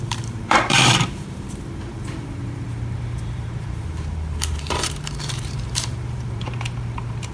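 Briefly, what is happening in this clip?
Hands working with small hardware on a bench: scattered clicks and light rattles of screws and washers and of a plastic project-box enclosure being handled and set down.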